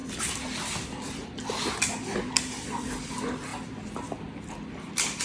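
Slicker brush rasping through a German Shepherd's shedding coat, with fur rustling and scattered light clicks as the dogs shift about, over a faint steady hum.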